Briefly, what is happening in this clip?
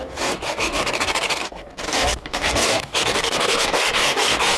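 Hand sanding of a bare cedar-strip kayak interior: sandpaper rasping over the wood in fast back-and-forth strokes, in several runs with short pauses between them.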